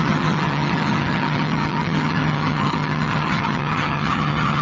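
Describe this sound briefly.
Arena crowd noise, a steady wash of clapping and voices that fades gradually as the gymnast walks out.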